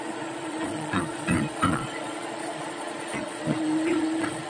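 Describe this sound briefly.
Makita 2012NB thickness planer running with a steady motor hum and a faint high whine, not cutting.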